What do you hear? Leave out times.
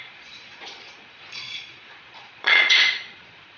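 Cut teak boards for a chair being set down one after another on a ceramic tile floor, giving about five sharp wooden knocks and clacks with gaps between them.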